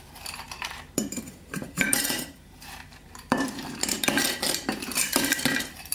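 Ice cubes tipped from a ceramic bowl into a large glass drink dispenser, clattering and clinking against the glass and each other in several bursts.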